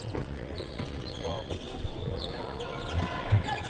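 A basketball being dribbled on a hardwood court, with dull thuds of the ball; the clearest bounces come near the end. Faint voices sound in the background.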